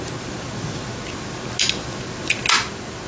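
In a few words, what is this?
clicks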